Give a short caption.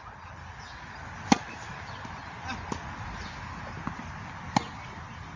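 Mostly quiet.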